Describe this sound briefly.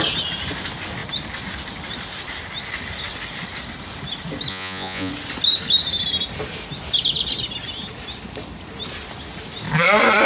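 Zwartbles sheep bleating a few times.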